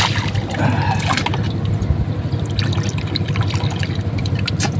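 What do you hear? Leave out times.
Water splashing and trickling from a plastic bowl dipped and tipped over the water.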